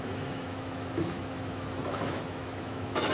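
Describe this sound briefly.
Kitchen handling sounds: scattered light knocks and clinks of spice containers and a spoon.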